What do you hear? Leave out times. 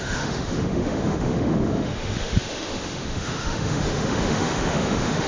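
Surf washing and breaking over shoreline rocks, a steady rushing wash, with wind buffeting the microphone.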